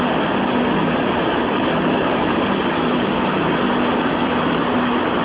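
Floodwater of a swollen, muddy mountain river rushing in a torrent: a loud, steady, dense noise of churning water.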